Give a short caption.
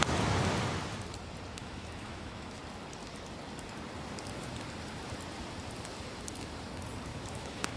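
Wood campfire crackling with scattered sharp pops over the steady wash of ocean surf.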